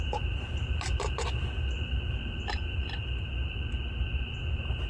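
A metal spoon clinking and scraping inside a titanium mug as chili beans are stirred over an alcohol stove: a few light clinks, the loudest about half a second in. A steady high-pitched animal chorus carries on behind.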